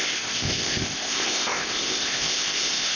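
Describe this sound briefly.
Beef burger patties sizzling on a grill grate over open flames, a steady hiss.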